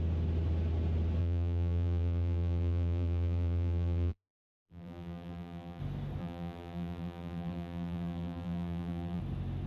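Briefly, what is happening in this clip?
Cessna 172's piston engine and propeller droning steadily, heard inside the cabin.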